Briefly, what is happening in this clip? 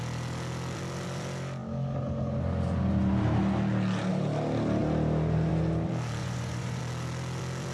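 Range Rover Sport SVR's supercharged 5.0-litre V8 running and revving, its pitch rising and falling.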